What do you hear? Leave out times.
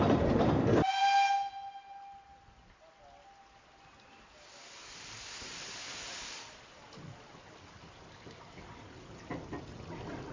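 Narrow-gauge steam train carriage running along the line, a steady rumble with regular clicks of the wheels over rail joints.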